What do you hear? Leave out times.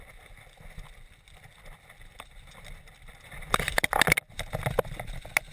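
Specialized Big Hit downhill mountain bike rolling down a rough, muddy trail: a low tyre rumble.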